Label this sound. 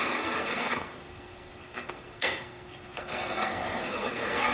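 pencil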